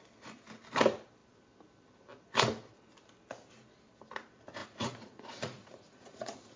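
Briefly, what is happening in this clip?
LG V10 retail box and its packaging being opened and handled by hand: scattered taps, clicks and rustles of cardboard and plastic.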